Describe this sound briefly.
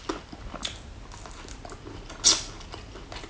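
Close-up chewing of crispy grilled crocodile, with scattered short crunches.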